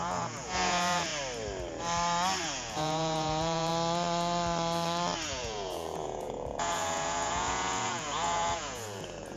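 Chinese-made 45 cc two-stroke chainsaw cutting through the trunk and branches of a felled tree. It is revved up to full throttle, held at high revs through each cut, then let drop back toward idle, several times over.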